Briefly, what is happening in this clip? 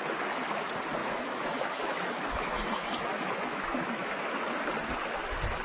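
Steady rushing of a small river's flowing water.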